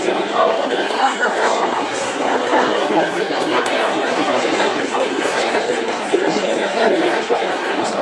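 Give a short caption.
Indistinct chatter of many voices in a large indoor ice rink hall, a steady babble with no single clear speaker.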